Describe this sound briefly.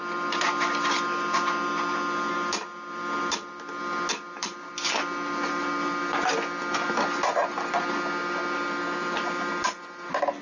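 Pneumatic brad nailer firing nails into wooden boards: repeated sharp shots mixed with knocks of boards being set down and positioned.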